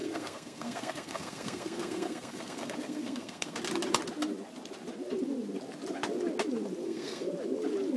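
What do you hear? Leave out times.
A flock of Macedonian Dunek pigeons cooing continuously, many birds overlapping. Scattered sharp clicks come through.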